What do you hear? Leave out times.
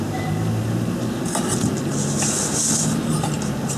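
Fingers tying a fabric lantern mantle's string onto a metal burner tube: faint scratchy rubbing and rustling.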